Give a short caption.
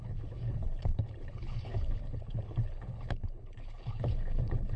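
Kayak being paddled: water splashing and swishing against the hull in a regular rhythm of strokes, with sharp clicks of the paddle knocking against the boat, over a steady low rumble.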